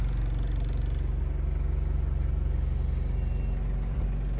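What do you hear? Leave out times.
Toyota Regius Ace's 1KZ-TE 3.0 L four-cylinder turbo diesel idling steadily, heard from inside the van's cabin, with a few light clicks.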